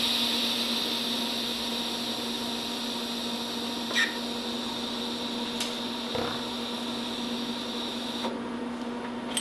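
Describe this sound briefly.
TIG welding arc on stainless steel, a steady hiss with a low hum, as a fitting is fused.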